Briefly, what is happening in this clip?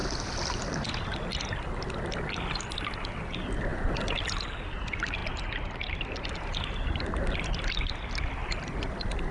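Shallow stream water rushing over gravel, heard through a GoPro's waterproof housing at and under the surface: a steady muffled rumble with scattered crackles and ticks throughout.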